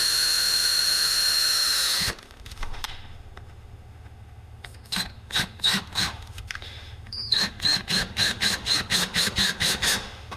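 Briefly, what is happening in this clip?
Power drill turning a hole saw through a boat's fiberglass deck.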